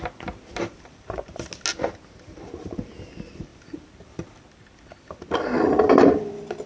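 Small metal parts clinking and tapping: eyelets and steel dies handled on a hand-operated eyelet and rivet press. About six seconds in comes a louder metallic clatter that rings briefly.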